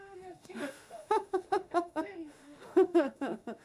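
A woman's voice talking, with chuckling.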